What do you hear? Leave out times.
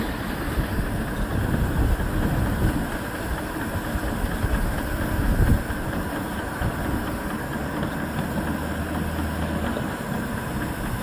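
Romulus-design miniature steam locomotive running along the line, heard close up from the driver's seat: steady steam hiss and exhaust from the chimney.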